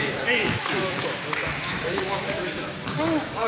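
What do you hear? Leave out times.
A basketball bouncing and banging on a hardwood gym floor and hoop, mixed with boys yelling and cheering in the gym.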